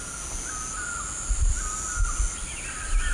Soundscapes > Nature
Morning Ambience, Pang Ung, Thailand (March 13, 2019)
Morning recording at Pang Ung, Thailand, on March 13, 2019. Includes birds, insects and calm natural sounds near the lake.